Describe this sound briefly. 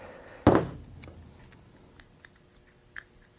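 Screwdriver scraping and turning in the fasteners of a Honda CBR600RR gerotor oil pump.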